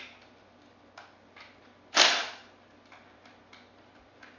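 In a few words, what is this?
impact wrench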